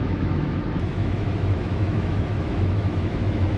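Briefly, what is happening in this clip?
John Deere X9 combine harvester running while harvesting corn: a steady mechanical drone of engine and threshing machinery with a strong low hum.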